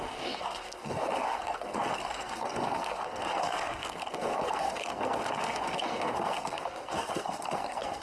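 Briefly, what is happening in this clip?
Shallow water sloshing and splashing in an uneven run of strokes as a person wades through it.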